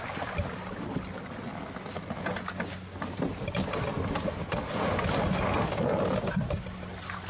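Canoe being paddled on a creek: paddle dips and water sloshing around the boat, with scattered light knocks.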